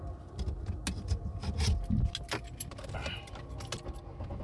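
Clicking and clinking of small objects being handled inside a parked car, with a couple of dull thumps about two seconds in.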